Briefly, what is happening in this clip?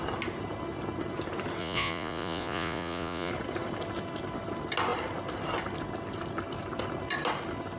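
A pot of salmon soup boiling hard on the stove: a steady bubbling hiss with a low hum underneath and a few sharp clicks and pops.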